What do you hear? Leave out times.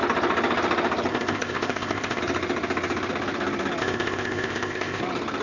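Diesel tractor engine running hard with a rapid, steady clatter as a tractor works to tow another out of deep mud.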